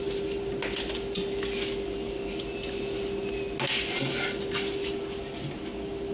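Light clicks and metallic clinks from handling drawer-slide hardware, with a sharper pair of clicks about three and a half seconds in, over a faint steady hum.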